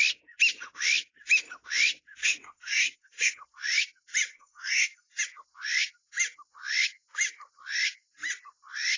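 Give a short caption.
Taiwan bamboo partridge calling.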